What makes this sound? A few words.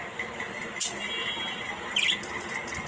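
parakeet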